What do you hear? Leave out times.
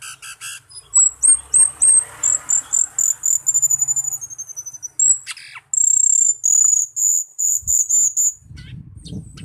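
Asian glossy starling (cucak keling) singing loud and shrill: a varied run of high whistles, chirps and rapid trills.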